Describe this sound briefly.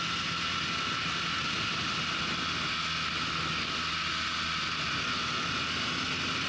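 Motorcycle engine running at road speed, its pitch rising and falling gently as the bike accelerates and eases through bends, under a steady rush of wind noise.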